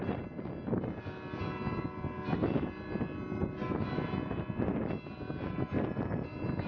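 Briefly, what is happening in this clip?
Church bells pealing, struck over and over, their tones overlapping and ringing on.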